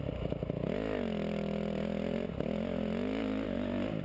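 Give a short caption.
Dirt bike engine revving up and down with the throttle while being ridden hard.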